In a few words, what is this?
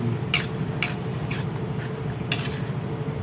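spatula and wok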